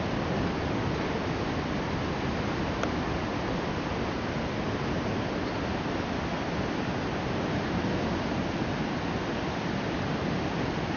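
Steady rush of a whitewater river's rapids.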